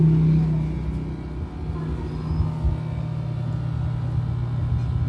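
A steady low mechanical hum, like a motor or engine running, loudest in the first second, then weaker. A short bump near the end.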